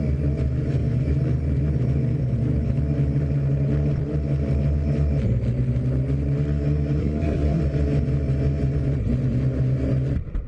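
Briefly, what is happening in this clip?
Parrot AR.Drone 2.0 quadcopter's four motors and propellers running in flight, a loud steady hum heard from on board, its pitch shifting slightly as the drone manoeuvres.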